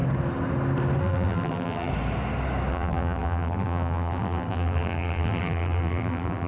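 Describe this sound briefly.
A road vehicle's engine rumble fading away as it passes, leaving a steady low traffic rumble.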